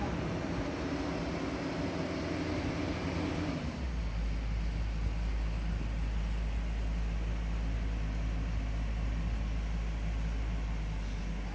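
Bimo 102 combine harvester's engine running steadily. About three and a half seconds in its note changes and a strong, steady low drone takes over.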